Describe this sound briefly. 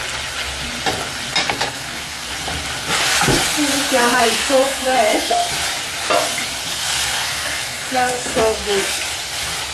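Wooden spoon stirring onions frying in a large aluminium pot, over a steady sizzle. The spoon scrapes and squeaks against the pot, with scattered sharp knocks.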